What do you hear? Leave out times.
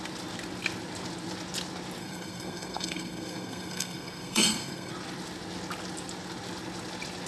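Pot of vegetable soup simmering, its surface bubbling with a steady low hiss and scattered small pops.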